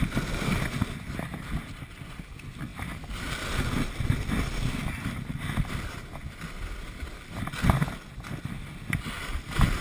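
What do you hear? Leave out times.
Skis scraping and hissing over packed snow on a downhill run, with wind rushing over the microphone.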